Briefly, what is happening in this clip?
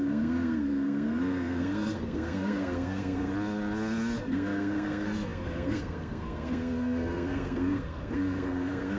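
Yamaha YZ250 two-stroke dirt bike engine heard from the rider's seat while riding. Its pitch rises and falls over and over with the throttle.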